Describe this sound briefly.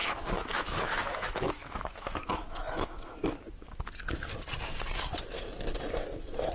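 Close-miked chewing of crushed ice with passion fruit pulp: dense, rapid crunching with a few short lulls.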